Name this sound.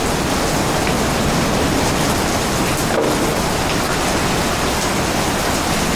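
rain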